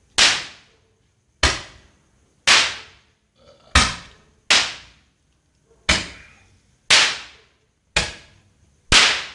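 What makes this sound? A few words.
firework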